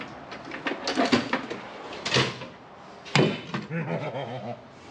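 Metal hand tools clattering and knocking in a steel tool-cabinet drawer as it is rummaged through, with several separate sharp knocks.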